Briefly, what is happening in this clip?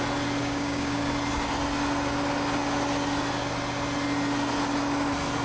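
Vacuum cleaner motor running continuously.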